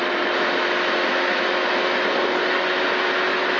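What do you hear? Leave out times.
Rally car at full throttle on a straight, heard from inside the cabin: the engine holds a steady note at constant revs under a steady rush of wind and tyre noise.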